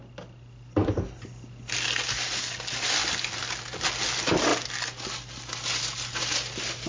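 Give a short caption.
Power drill driving small screws that fasten the ceiling fan's blade irons to the blades.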